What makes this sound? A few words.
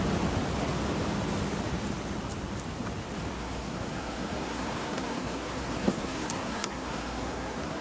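ocean waves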